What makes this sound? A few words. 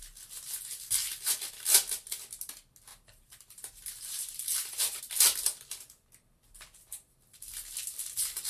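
card pack wrapper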